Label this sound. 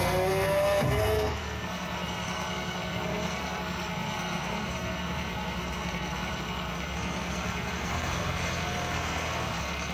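backhoe loader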